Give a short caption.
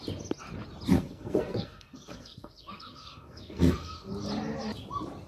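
Goats moving about and bleating, with scattered sharp knocks.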